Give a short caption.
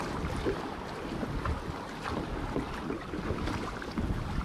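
Wind buffeting the microphone over sea water splashing and slapping irregularly against an ocean kayak as it rides the waves.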